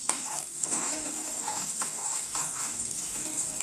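Chopped onions and green chillies sizzling in hot oil in a metal kadai, with a steel spoon scraping and knocking against the pan several times as they are stirred.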